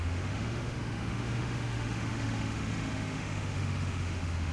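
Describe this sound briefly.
Ford farm tractor's diesel engine working hard under load as it pulls a weight-transfer sled, a steady low drone whose pitch rises and dips a little along the run.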